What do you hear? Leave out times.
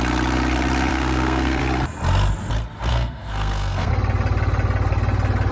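A motor running with a steady low drone.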